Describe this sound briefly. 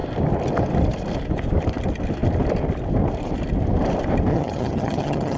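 Mountain bike descending a dirt forest trail: a continuous rush of tyre and wind noise with frequent rattles and knocks from the bike over rough ground.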